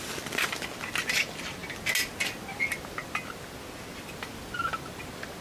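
Dry twigs and leaf litter crackling and snapping as a person moves about on a forest floor: scattered sharp clicks, the loudest a little over one and a half seconds in.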